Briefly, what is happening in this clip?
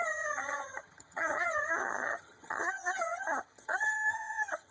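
Newborn male puppy whining.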